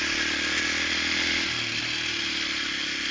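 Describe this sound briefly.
Yamaha TTR125's single-cylinder four-stroke engine running under load on a trail ride, its pitch climbing and falling several times.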